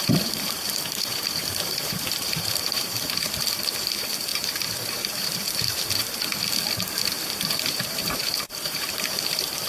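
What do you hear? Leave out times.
Underwater ambient sound heard through a camera's waterproof housing: a steady hiss with a thin high whine and constant faint crackling.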